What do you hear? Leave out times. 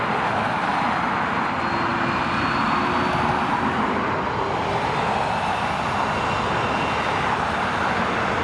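Airbus A330 jet engine noise, a steady rush with faint high whining tones above it.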